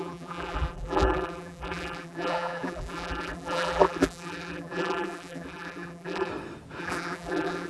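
A hiker's heavy breathing while climbing on foot: a steady in-and-out rhythm of about one breath a second, with a few soft footstep thumps.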